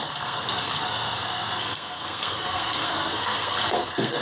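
Chopped tomatoes and onions sizzling steadily in hot oil in an aluminium kadai, with a few knocks and scrapes of the ladle against the pan about three and a half seconds in.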